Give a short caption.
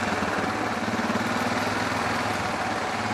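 Yamaha Grizzly 450 ATV's single-cylinder engine running steadily, its level easing and rising a little over the half-minute.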